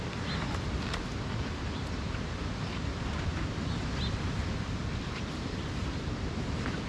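Steady outdoor rumble of wind on the microphone and surf, with a few faint short high chirps and light clicks.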